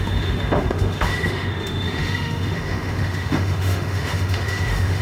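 Hotel elevator car in motion: a steady low hum with a faint high whine, and a few light clicks.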